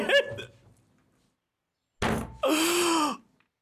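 A man's excited yelling tails off, then after a silent gap comes a sharp thump, followed by a strained shout that rises and falls in pitch.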